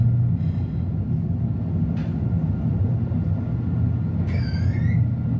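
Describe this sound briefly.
Tram running with a steady low rumble.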